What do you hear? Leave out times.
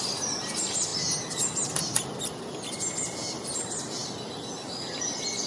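A chorus of small songbirds chirping and trilling, with many quick high chirps overlapping throughout.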